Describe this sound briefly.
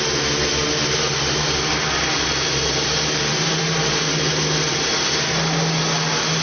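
A quadcopter's four 1000Kv brushless motors and propellers running while it hovers: a steady buzzing whine whose pitch wavers slightly as the motor speeds adjust.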